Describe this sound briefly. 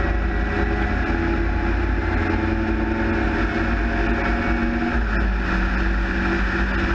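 Sprite/Midget race car's engine at racing revs, heard from inside the open cockpit: the pitch holds, drops and climbs again several times as the driver changes gear and lifts for corners, over a steady rush of wind and road noise.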